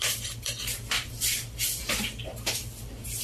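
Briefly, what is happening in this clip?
Irregular sharp clicks and taps of kitchenware against plastic containers, about eight in all.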